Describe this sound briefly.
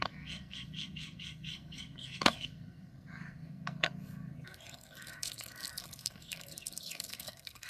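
Tap water pouring and splashing onto a rusty steel pipe wrench and the concrete floor below as the wrench is rinsed off.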